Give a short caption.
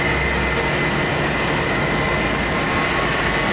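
Airbus A330-300 airliner's Rolls-Royce Trent 700 jet engines running as it taxis, a steady rush with a whine slowly rising in pitch.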